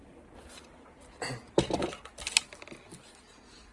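A few light clicks and knocks, bunched together about one and a half seconds in, from things being handled on a countertop.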